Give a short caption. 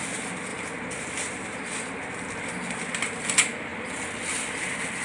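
Thin plastic bag crinkling and rustling in short spells as hands open it and reach in.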